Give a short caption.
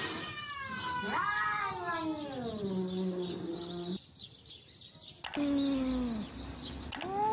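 Domestic cats caterwauling: drawn-out, wavering yowls that slide up and down in pitch, the threat calls of rival cats squaring off to fight.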